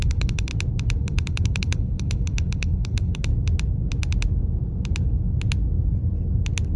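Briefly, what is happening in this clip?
Keypad buttons on a Baofeng UV-5R handheld radio being pressed.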